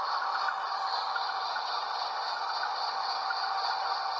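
Model Via Rail GE P42 diesel locomotive's LokSound DCC sound decoder playing diesel engine sound through its small onboard speaker, a steady hum with a faint pulse about three times a second, while the model rolls along the track.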